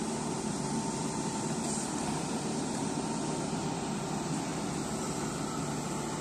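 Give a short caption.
Diesel engines of JCB 3DX backhoe loaders running steadily under load while digging, with a few faint knocks.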